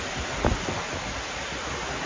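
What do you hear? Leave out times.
Heavy rain falling steadily.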